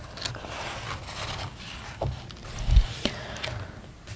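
A page of a large glossy book being turned and smoothed flat by hand: paper rustling and sliding, with a few light clicks and a soft thump about two and a half seconds in.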